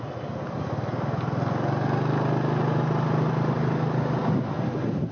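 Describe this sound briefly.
Wind buffeting the microphone on a moving motorbike, with engine and traffic noise.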